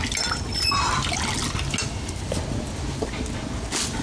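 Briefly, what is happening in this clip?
Water sloshing and dripping in a steel karai as it is scrubbed out by hand and rinsed.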